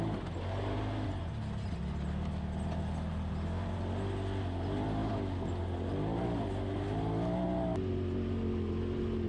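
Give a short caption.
Polaris RZR side-by-side engine running under throttle, heard from the cab, its pitch rising and falling as the throttle is worked.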